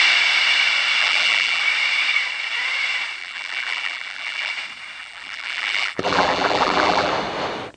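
Breathing through an MBU-12 oxygen mask: a long hissing breath with a faint steady whistle in it, fading over about four seconds, then a second hissing breath starting suddenly about six seconds in.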